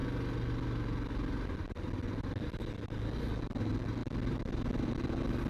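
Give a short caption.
Yezdi motorcycle's single-cylinder engine running under way, its pitch rising and falling a little with the throttle, with wind noise.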